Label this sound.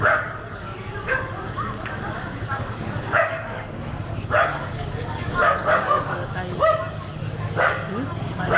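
dog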